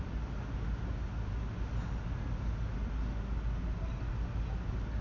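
Steady loud low rumble with hiss, even throughout and without distinct events.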